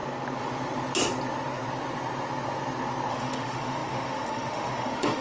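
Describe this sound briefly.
Steady mechanical hum of a kitchen fan, with three sharp clinks of kitchenware.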